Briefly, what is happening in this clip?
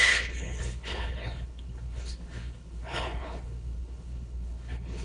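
A woman breathing hard with exertion while pressing a dumbbell in fast pulses.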